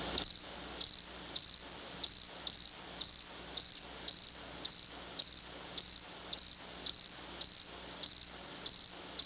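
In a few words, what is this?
cricket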